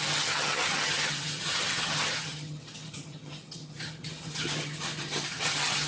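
Plastic packaging crinkling and rustling as a boxed Kyosho Mini-Z car body is unwrapped by hand, dense crackling that eases off about two and a half seconds in and picks up again a second or so later.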